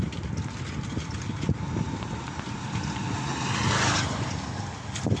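Wind buffeting the microphone with a steady low rumble from riding a bicycle along a paved road, broken by a few short knocks from bumps in the road. A louder gust of hiss swells about three and a half seconds in.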